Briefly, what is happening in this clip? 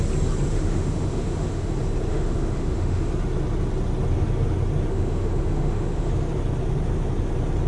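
Semi-truck's diesel engine running steadily, heard from inside the cab as the truck creeps forward.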